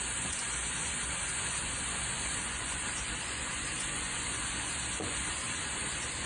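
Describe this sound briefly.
Marinated pork chops sizzling steadily on a hot indoor grill plate, a constant frying hiss with a few faint ticks.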